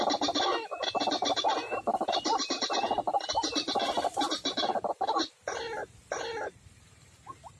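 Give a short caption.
White-breasted waterhen calling.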